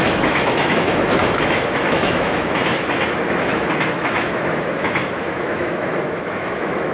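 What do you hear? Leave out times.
A freight train running away along the line, its wheel and track noise fading steadily.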